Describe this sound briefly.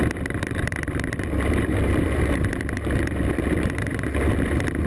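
Classic scooter's two-stroke engine running steadily on a gravel road, with tyre and wind noise.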